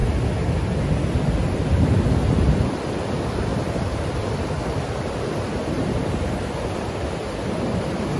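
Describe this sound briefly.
River whitewater rushing and churning down granite chutes and small cascades, a loud steady rush.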